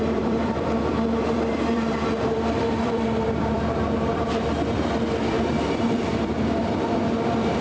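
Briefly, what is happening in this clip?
Freight train of autorack cars rolling past at close range: a loud, steady rumble of steel wheels on rail with a steady hum running under it.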